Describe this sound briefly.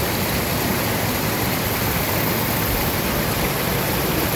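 Shallow creek water running over rocks: a steady rushing hiss of flowing water.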